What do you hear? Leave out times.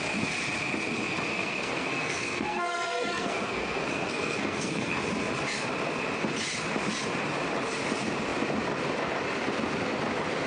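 Metro-North electric multiple-unit commuter train passing close at speed: a loud, steady rush of wheels on rail with a high whine, with sharp clicks as the wheels cross rail joints.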